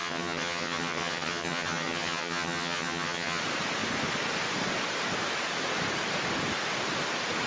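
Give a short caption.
Steady rushing of water pouring over a low weir and tumbling down a rocky channel.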